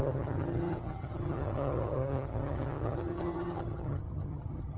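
Lamborghini Aventador LP700-4's 6.5-litre V12, with an Fi Exhaust valvetronic system, accelerating hard as heard from inside the cabin. The pitch climbs through the gears with breaks at the shifts, then eases off about four seconds in.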